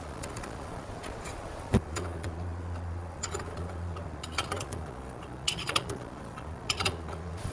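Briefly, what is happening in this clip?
About fifteen irregular clicks and clinks as a wrench works a bolt through the awning's support arm and handles the arm.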